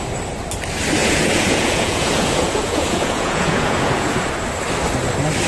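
Sea surf washing onto the beach, swelling about half a second in and again near the end.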